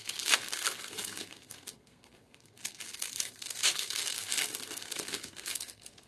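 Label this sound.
card pack wrapper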